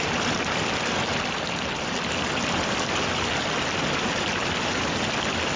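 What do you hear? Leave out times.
Steady rain falling, an even noise with no pause or change.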